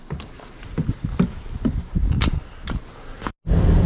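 Footsteps walking over wet, muddy ground, a little over two steps a second. About three and a half seconds in, it cuts to the steady low rumble of a car driving, heard inside the cabin.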